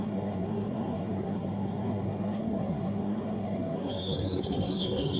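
A small songbird sings one short warbling phrase from about three and a half seconds in, over a steady low hum.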